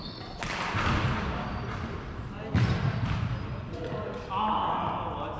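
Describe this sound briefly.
Doubles badminton rally: rackets striking the shuttlecock in sharp cracks, with shoes squeaking and footsteps thudding on a wooden sports-hall floor, echoing in the large hall.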